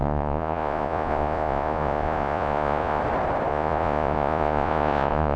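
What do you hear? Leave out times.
Adventure motorcycle riding at a steady speed on a gravel road, heard from a camera mounted on the bike: a steady rush of wind on the microphone over the engine and tyre noise.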